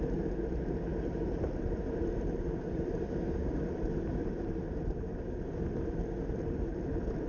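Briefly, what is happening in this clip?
Steady rush of wind over a bike-mounted action camera's microphone while riding at race speed in a road-cycling bunch.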